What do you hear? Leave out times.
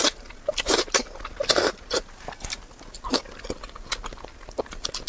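Close-miked mouth sounds of eating noodles and boiled eggs: chewing, slurping and wet lip smacks, a steady run of short irregular clicks.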